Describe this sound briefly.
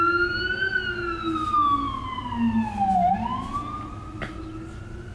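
An emergency vehicle's siren going by.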